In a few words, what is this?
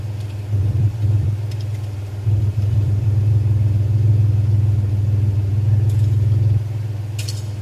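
truck engine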